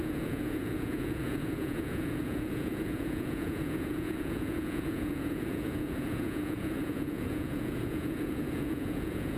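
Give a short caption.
A Cessna 152's four-cylinder Lycoming engine and propeller running steadily in flight. It is mixed with wind rushing over a camera mounted outside under the wing.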